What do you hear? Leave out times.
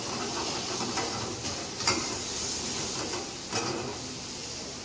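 Food sizzling steadily in a pan of hot oil on a gas burner, with a metal ladle now and then scraping and knocking against the pan.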